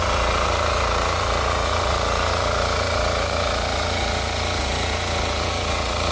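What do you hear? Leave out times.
KisanKraft 350D mini power tiller's engine running steadily under load while its rotary tines churn through soil.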